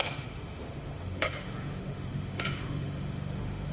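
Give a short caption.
Badminton rackets striking a shuttlecock during a rally.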